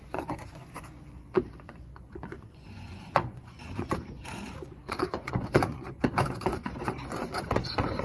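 Irregular light clicks and knocks from hands handling the lower panel edge of a Generac standby generator's enclosure. They come more thickly in the second half. The generator itself is not running.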